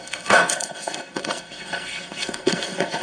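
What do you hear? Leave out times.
Hands working at a cardboard shipping box sealed with packing tape.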